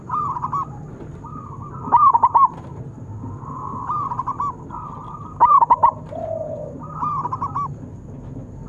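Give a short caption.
Zebra dove (perkutut) cooing.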